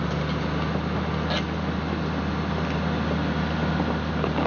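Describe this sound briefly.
Heavy diesel engine running steadily, with a few metallic clanks.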